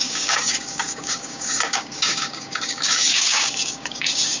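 Pages of a spiral-bound paperback book being turned by hand: a run of short paper rustles and crinkles, with a longer rustle about three seconds in.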